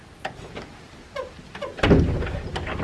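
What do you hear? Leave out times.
Metal barn-door puller hardware being worked by hand: scattered clicks and knocks as the hook is turned and hooked into its receiver.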